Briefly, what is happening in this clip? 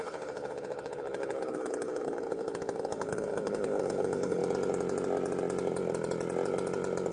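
Piped Holzfforma G395xp 95cc two-stroke chainsaw with a 36-inch bar and .404 chain, cutting a large log at high revs under heavy load.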